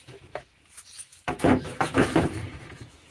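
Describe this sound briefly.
Scattered small clicks and handling noises.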